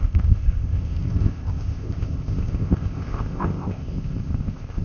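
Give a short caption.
Wind buffeting the microphone of a camera on a mountain bike descending a dirt trail, a loud, steady low rumble, with frequent small knocks and rattles from the bike over rough ground.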